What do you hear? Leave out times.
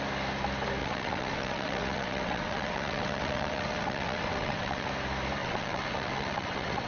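Diesel engine of heavy earthmoving machinery running steadily, with a faint whine above the engine note.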